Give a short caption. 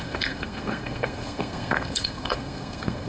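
Close-up mouth sounds of eating a spoonful of vanilla ice cream: scattered wet clicks and lip smacks.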